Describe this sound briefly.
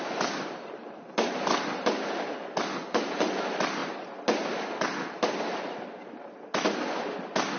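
Aerial fireworks bursting in quick succession.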